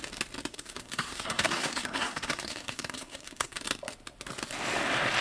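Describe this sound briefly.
Soap-lathered bath sponges squeezed over and over, each squeeze a crackling squelch of foam and water.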